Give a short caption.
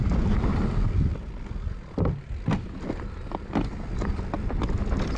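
Mountain bike riding down a rough dirt trail.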